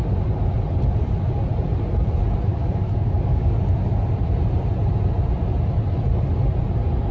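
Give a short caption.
Steady low road and engine rumble heard from inside the cabin of a vehicle driving along a highway.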